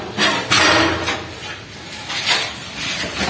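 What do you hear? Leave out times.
Wooden planks knocked, scraped and set down on concrete: a dozen or so irregular knocks and bumps in a small echoing concrete room.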